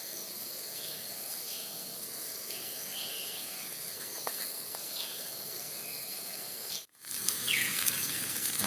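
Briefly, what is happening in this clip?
Forest ambience: a steady high insect drone.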